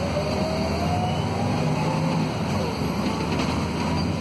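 Volvo D7C diesel engine of a Volvo B7RLE bus accelerating hard, heard from inside the cabin: a steady low drone under a whine that rises in pitch, dips about two and a half seconds in as the ZF Ecomat automatic gearbox shifts up, then climbs again.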